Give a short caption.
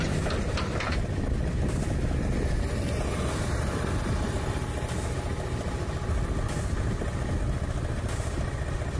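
Motorcycle being ridden along a paved road, its engine running steadily under wind and road rumble.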